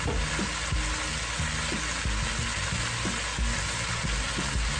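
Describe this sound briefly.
Diced squash, potato and zucchini sizzling steadily in a large pot as a wooden spoon stirs them, with a few sharp knocks of the spoon against the pot.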